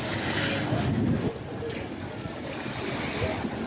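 Steady splashing rush of water from a plaza fountain's small jets, with wind buffeting the microphone.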